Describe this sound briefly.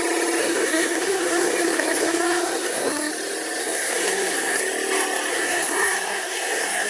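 Reciprocating saw (Sawzall) running hard as it cuts through the boat's hull, a steady motor whine with a harsh rasping hiss from the blade.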